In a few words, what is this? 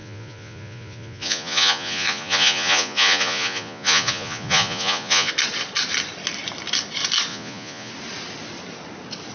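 frying food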